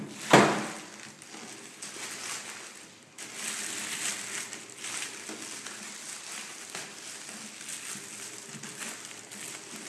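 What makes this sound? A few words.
plastic bag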